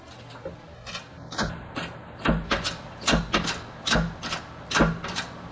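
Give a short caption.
A shop press being worked in steady strokes to press the input shaft into a 4L60E input drum.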